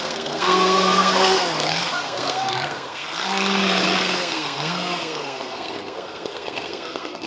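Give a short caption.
Chainsaw engine revving up and down again and again.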